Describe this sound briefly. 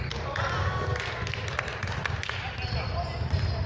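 Basketball game on a hardwood gym court: the ball bouncing repeatedly as it is dribbled, with players' shouts coming and going.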